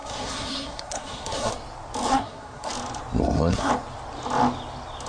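Rifle scope turret being dialled by hand, a run of rasping clicks and rubbing as it is turned through its revolutions, with a short low sound falling in pitch about three and a half seconds in.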